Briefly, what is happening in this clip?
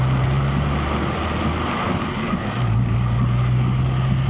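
Inside a car in heavy rain.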